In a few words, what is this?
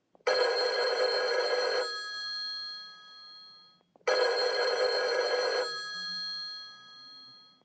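telephone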